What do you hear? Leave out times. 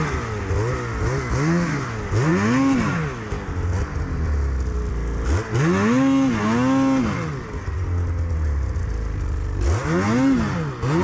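Snowmobile engine throttled up and eased off again and again while riding.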